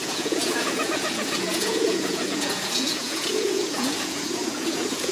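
A flock of feral pigeons cooing, many low coos overlapping continuously.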